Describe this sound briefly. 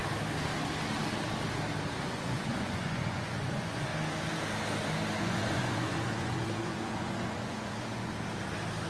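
Small outboard motors on inflatable boats running on the water.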